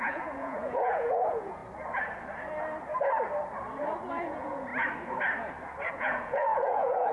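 A dog yipping and barking over and over, with people's voices in the background.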